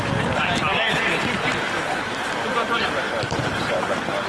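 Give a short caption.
Football being kicked on an artificial pitch.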